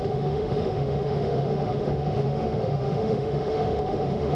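Steady hum and rushing noise of a conveyor tunnel car wash, heard from inside a car's cabin as it passes through.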